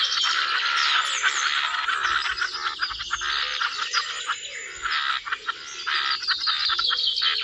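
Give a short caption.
Pond ambience: a dense chorus of frogs croaking.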